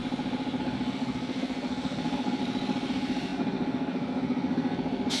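Car-wash pressure-washer pump running with a steady hum and a rapid even pulse, with the hiss of spray over it. Near the end a loud burst of hiss, then the hum stops.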